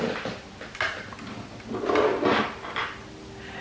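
Handling noise as a wristwatch on a leather strap is picked up off a tabletop: a sharp click about a second in, then soft rubbing and shuffling.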